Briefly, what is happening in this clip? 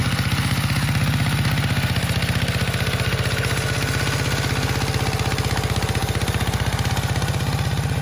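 Engine of a hand tractor with cage wheels, running steadily as it works through a flooded rice paddy.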